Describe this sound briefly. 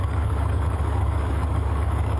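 Radial aircraft engine running on a trailer test stand, its propeller turning.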